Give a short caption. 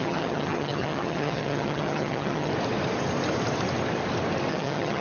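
A stream's water flowing as a steady rush.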